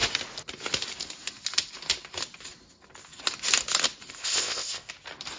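Protective wrap being peeled off a new MacBook Air, giving faint, scattered crinkles and short tearing crackles.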